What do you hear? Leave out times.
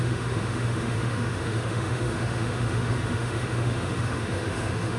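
Pork steak simmering in its sauce in a nonstick frying pan: a steady bubbling hiss over a steady low hum.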